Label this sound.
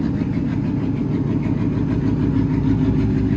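motorcycle engine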